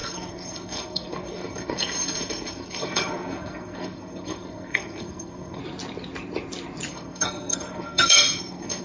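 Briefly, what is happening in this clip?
Forks clinking and scraping on plates during a meal: scattered light clicks, a few sharper clinks, over a faint steady low hum.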